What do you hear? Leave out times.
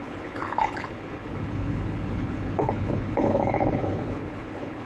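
Unglazed Bizen stoneware teaware being handled and set down on a tea table.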